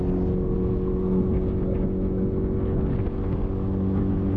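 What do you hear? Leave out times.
Small outboard motor on a 14-foot skiff running at a steady cruising speed, a continuous engine hum whose pitch shifts slightly a few times as the boat motors across the water.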